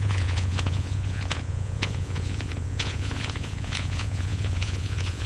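Paper target sheet crinkling and crackling in the hands as it is handled and folded, with many short sharp crackles, over a steady low machine hum.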